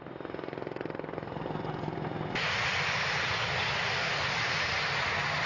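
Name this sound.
helicopter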